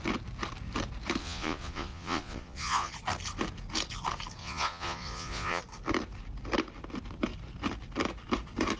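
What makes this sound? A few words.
ice chewing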